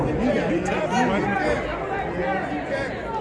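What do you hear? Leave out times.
Boxing crowd chatter: many overlapping voices of spectators talking and calling out at once.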